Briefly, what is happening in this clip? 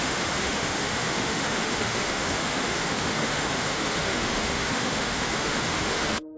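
Running water from a small mountain brook splashing through wildflowers.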